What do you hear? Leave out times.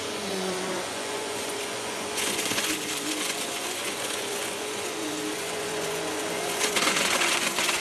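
Riccar Vibrance bagged upright vacuum switched on and run over carpet, picking up a fine dirt mix. The motor gives a steady whine over a rushing hiss.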